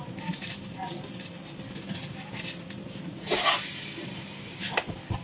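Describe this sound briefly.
Gloved hands handling food on the plate of an electric pizza maker.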